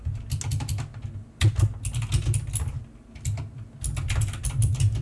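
Loud, rapid computer keyboard typing: a dense clatter of keystrokes with a low thud under them, easing off briefly a little past half a second in and again around two and a half seconds in.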